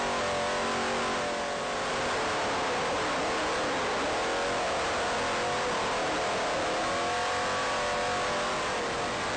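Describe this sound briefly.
Off-road Trophy Truck's race engine, heard from inside the cab, revving up and dropping back again and again as it accelerates and shifts. It is very loud and overdriven.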